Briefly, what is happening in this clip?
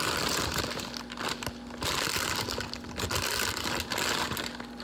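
Fresh spinach being chopped with a large knife on a wooden cutting board.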